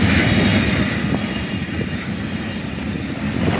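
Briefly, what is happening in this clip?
Container freight train's wagons rolling past at speed, a steady run of wheel and rail noise with no letup.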